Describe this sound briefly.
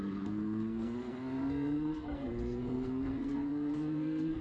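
Geared 50cc two-stroke moped engine under way.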